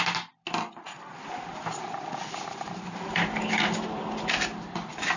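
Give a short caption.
Small wooden hammer tapping laser-cut plywood box panels together to seat their finger joints, in short runs of rapid taps with brief pauses between.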